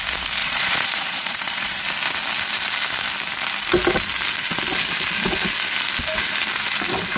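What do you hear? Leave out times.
Garlic chive and shrimp pancake batter frying in hot oil in a pan.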